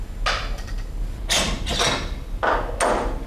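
Air spring of a DT Swiss Single Shot 2 OPM suspension fork pushed out against its Smalley retaining ring and back into the upper tube, making about six short sliding clunks. It is a check that the ring sits correctly in its groove.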